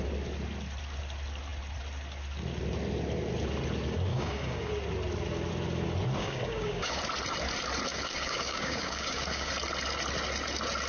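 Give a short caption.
Water running and splashing steadily.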